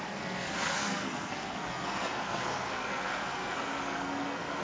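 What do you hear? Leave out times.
Steady road and engine noise heard from inside a moving car in highway traffic: a tyre-and-wind hiss over a low engine hum.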